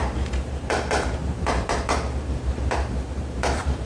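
Chalk striking and scraping against a chalkboard as short lines and small shapes are drawn: a series of short, sharp taps, often in quick pairs.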